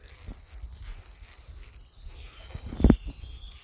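Footsteps on a hard brick-paved barn floor scattered with debris, a few separate steps with the loudest about three seconds in, over a low rumble on the microphone.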